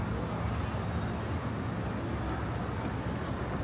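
City street ambience: a steady low rumble of traffic under an even wash of noise, with a few faint ticks.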